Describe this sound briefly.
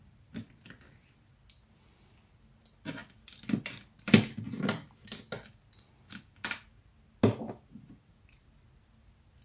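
Sharp little clicks and taps of precision tweezers and small metal repair tools against iPhone parts and a hard desk.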